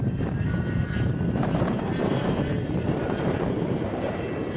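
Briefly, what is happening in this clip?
Snowmobile engines running hard across the snowfield: a steady drone with a faint whine that rises and falls.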